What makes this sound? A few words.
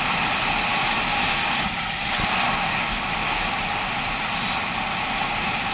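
wind and snow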